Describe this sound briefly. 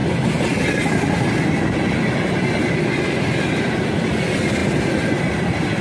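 Heavy freight train of railway tank cars rolling past at speed: a steady loud rumble of steel wheels on the rails, with the clickety-clack of wheelsets over the rail joints and a faint high metallic ringing from the wheels.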